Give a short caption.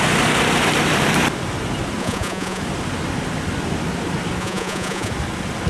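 Steady rushing of river water spilling over a concrete step.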